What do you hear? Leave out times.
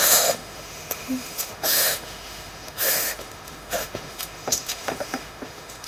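A young girl eating fiery Samyang spicy instant noodles: several short slurps and sharp breaths from the chilli heat.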